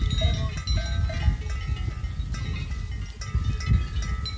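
Livestock bells ringing and clinking, several different pitches overlapping in an irregular pattern, with low wind rumble underneath.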